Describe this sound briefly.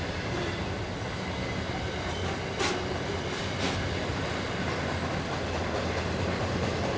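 Container wagons of a long intermodal freight train rolling past on a curve: a steady rumble of wheels on rail.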